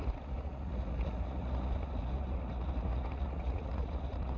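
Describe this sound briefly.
Motorbike riding at speed: wind buffeting the microphone over the engine's steady running.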